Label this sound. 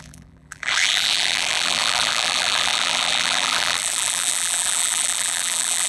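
angle grinder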